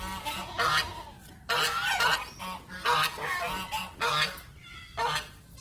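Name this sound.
goose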